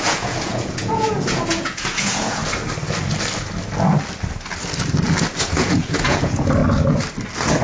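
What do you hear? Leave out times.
A bulldog worrying a shiny wrapped present, the wrapping crackling and rustling in quick irregular bursts, mixed with sounds from the dog itself.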